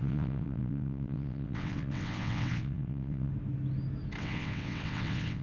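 Pneumatic impact wrench working on the race truck's front wheel, rattling in two bursts of about a second each. Under it runs a steady low machine hum that starts with a short rise in pitch right at the beginning.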